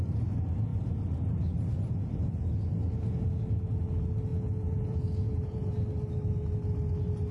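Cabin noise of an Airbus airliner in its landing roll: a loud, steady rumble of the engines and the wheels on the runway, with a faint steady whine joining about two and a half seconds in.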